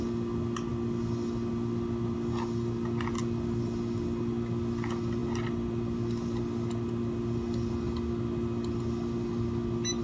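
Scattered light clicks and taps over a steady low hum: the switches and plastic parts of a small RC car and its remote being handled while they are switched on.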